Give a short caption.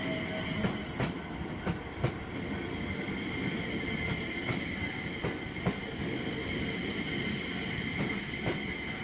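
Keio 5000 series electric train rolling slowly through a level crossing, its wheels clacking over rail joints, while the motors give a whine that falls in pitch as it brakes into the station. A level crossing warning bell rings steadily alongside.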